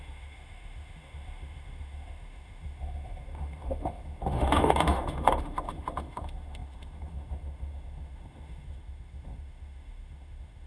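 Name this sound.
personal watercraft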